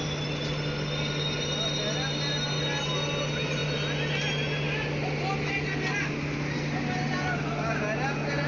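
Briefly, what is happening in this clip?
Steady low hum of electric trains standing at a station.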